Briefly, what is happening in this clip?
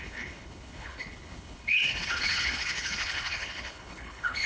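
Birds chirping.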